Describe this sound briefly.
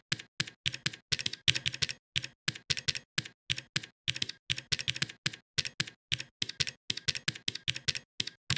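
Typing on a computer keyboard: a fast, uneven run of keystroke clicks with a few brief pauses.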